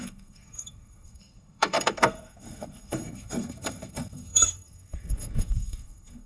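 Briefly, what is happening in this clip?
A small metal screw is threaded by hand and turned with a screwdriver against a steel battery-box frame: scattered clicks, scrapes and metal taps.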